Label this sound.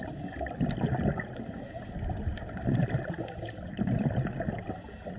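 underwater water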